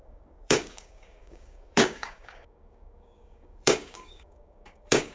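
Five sharp .22 rimfire rifle shots, unevenly spaced, the last two less than a second apart.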